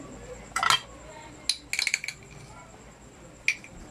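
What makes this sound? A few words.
utensils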